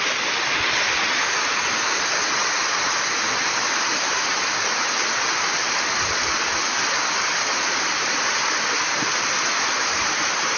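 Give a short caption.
Small waterfall pouring over rock into a shallow pool: a steady rush of falling water.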